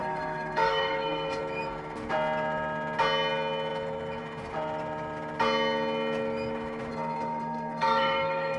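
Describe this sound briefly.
Church bells ringing.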